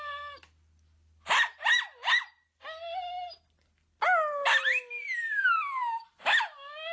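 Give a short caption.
Poodle howling and yelping.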